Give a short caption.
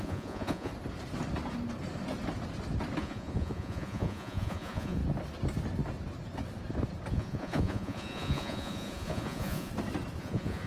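A long string of empty railroad tank cars rolling slowly over yard track.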